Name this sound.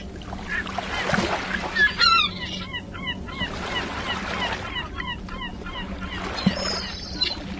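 bird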